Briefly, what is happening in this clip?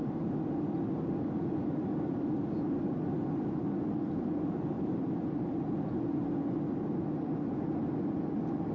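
Steady cabin noise inside a Boeing 737-800 in flight: an even, unchanging rush of airflow and its CFM56 turbofan engines.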